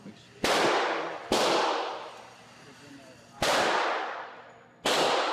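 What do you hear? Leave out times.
Gunshots on an indoor shooting range.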